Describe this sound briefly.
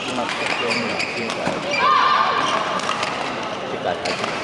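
Badminton play on an indoor court: sharp shuttlecock hits and court shoes squeaking.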